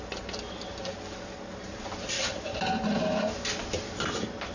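Kitchenware being handled: a few light knocks and clinks, the loudest about two and a half seconds in, with a brief ring after it.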